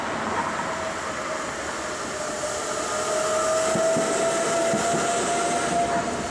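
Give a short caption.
A Melbourne W-class tram running along street track, its wheels clacking over the rail joints.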